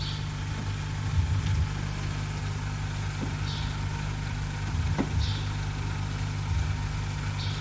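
Steady low hum and hiss of an old television film soundtrack, with a few faint, short scratchy sounds and soft low bumps.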